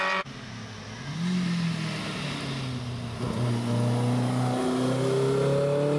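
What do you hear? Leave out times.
A historic Škoda saloon race car's engine revving hard as it accelerates out of a hairpin on a hill climb.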